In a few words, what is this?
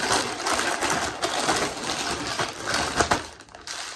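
plastic bag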